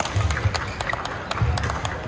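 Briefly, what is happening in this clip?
Badminton rally in a large hall: several sharp racket strikes on the shuttlecock and heavy thuds of players' feet on the court, over a background murmur of voices.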